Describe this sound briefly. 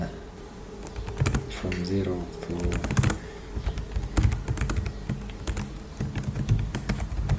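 Computer keyboard typing: irregular runs of keystroke clicks with short pauses between them.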